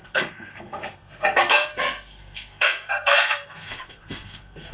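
Plates clinking and clattering against each other as they are taken out of a kitchen cupboard, with several short rattles, then a low thump near the end.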